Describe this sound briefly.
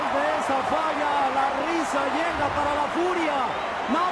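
Large stadium crowd: a dense, steady din of many voices, with individual shouts rising and falling above it.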